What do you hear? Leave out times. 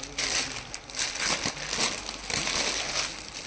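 Clear plastic garment packaging crinkling and crackling as a packed suit is handled and pulled out of it, with irregular sharp crackles throughout.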